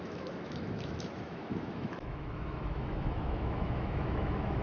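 Wind buffeting the microphone over surf noise at the beach, then, about two seconds in, an abrupt change to the steady low rumble of a car driving, heard from inside the cabin.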